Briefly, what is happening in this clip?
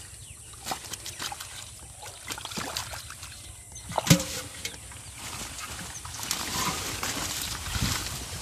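Repeated splashing and rustling as water hyacinth is pulled by hand out of shallow muddy water.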